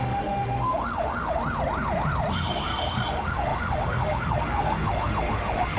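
A siren sounding in a fast yelp, its pitch rising and falling about three times a second, starting about half a second in. Beneath it runs a steady low engine hum from the slow-moving parade tractors.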